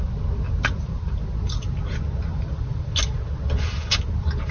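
Eating a seafood boil by hand: scattered short clicks and crackles as shellfish are picked from a bowl and eaten, over a low steady hum.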